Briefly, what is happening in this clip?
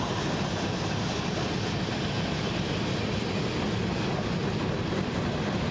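Freight cars of a long mixed freight train rolling steadily past, wheels running on the rails with a continuous rumble.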